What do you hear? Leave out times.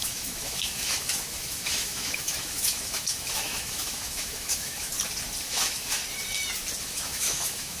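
A person eating rice and eel balado by hand from a banana leaf: chewing, with short sharp mouth clicks and smacks scattered throughout, over a steady background hiss.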